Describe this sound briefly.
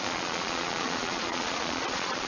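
Waterfall rushing: a steady, even noise of falling water.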